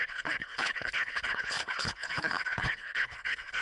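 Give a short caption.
A dog panting hard right at the microphone as it runs, with rustling and knocks from leaf litter and sticks underfoot.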